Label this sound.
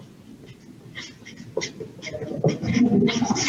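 marker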